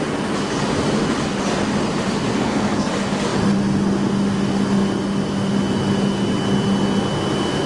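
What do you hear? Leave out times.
Steady noise of an E5 series Shinkansen standing at the platform, its onboard equipment running with a low hum and a high whine.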